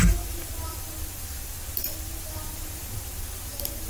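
Computer mouse button clicking: one sharp click just after the start, then faint clicks about two seconds in and near the end, over quiet room tone.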